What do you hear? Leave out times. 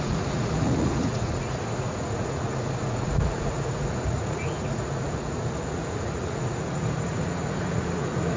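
Steady high-pitched drone of insects.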